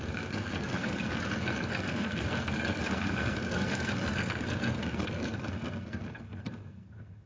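Toy washing machine's small electric motor turning the drum with water and Orbeez water beads tumbling inside: a steady high whine over a churning rumble with small clicks. It starts just before and winds down near the end.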